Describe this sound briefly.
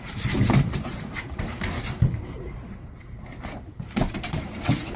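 Pug puppies scrambling in a plastic kiddie pool: claws clicking and scratching on the plastic and on rustling towels, in three bursts of activity.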